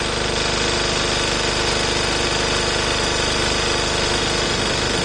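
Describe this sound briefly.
1994 Lister Petter AD1 single-cylinder air-cooled diesel engine running steadily at its governed 3000 rpm, driving a 5 kVA Markon alternator.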